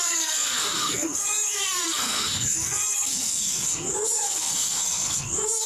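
High-speed rotary tool with a cut-off wheel cutting through a bolt on a rusty steel lawn cart, sparks flying. It makes a high steady whine whose pitch sags and recovers about every second and a half as the wheel bites into the metal. The bolt is being cut off because it would not come undone.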